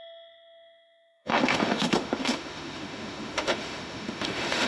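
A bell-like ding ringing out and fading away over the first second, followed by a short silence. Then a hiss of background noise starts, with several sharp clicks and knocks, the loudest about half a second after it begins and another near the end.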